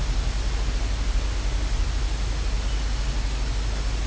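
Steady hiss with a low hum beneath it: the background noise of a home voice recording, with no other sound.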